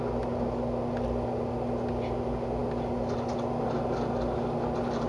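Steady droning hum of an indoor shooting range's ventilation, with one constant tone running through it and a few faint clicks; no shot is fired.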